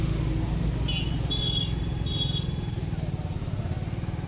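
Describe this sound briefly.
Motorcycle engine running steadily while riding, heard from on the bike.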